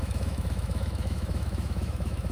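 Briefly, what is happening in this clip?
Harley-Davidson CVO Ultra Limited's Milwaukee-Eight 114 V-twin idling steadily.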